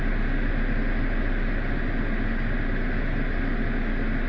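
Steady low rumble and hum of a running vehicle, unchanging throughout.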